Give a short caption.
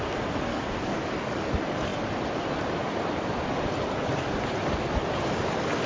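River water rushing over a shallow riffle and splashing around an inflatable kayak, with wind buffeting the microphone.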